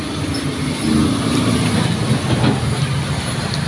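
A low, steady motor-like rumble that grows louder about a second in, with a few faint clicks.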